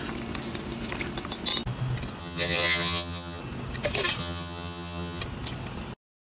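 A metal or plastic cooking utensil scraping and clinking against a pot of curry over a steady low hum. There are sharper clinks about two and three seconds in and again just after four seconds, and the sound cuts off suddenly after about six seconds.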